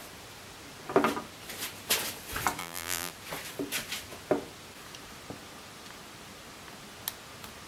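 A quick run of light knocks and clicks as a stiff length of 8 mm, 19-core copper cable is handled on a work board and a utility knife is brought to it. Then come a few single soft clicks as the knife blade scores the cable's plastic insulation.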